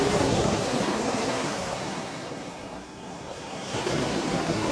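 A rushing noise that swells, eases off about three seconds in, then rises again just before four seconds in.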